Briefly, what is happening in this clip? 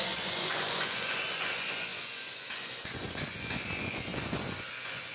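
Loud metalwork on a steel-tube wall-cladding frame: a dense run of rapid clicks over a steady high hiss.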